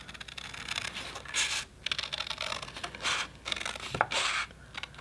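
Scissors snipping through painted paper in a series of short cuts, a few louder than the rest.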